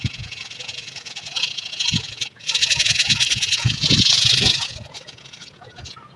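Sandpaper rubbed by hand over the painted, filled metal body of a Singer sewing machine: a dry, scratchy hiss of rapid short strokes, loudest about halfway through, with a few soft knocks.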